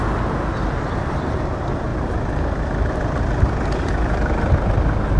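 Steady rumble of road traffic.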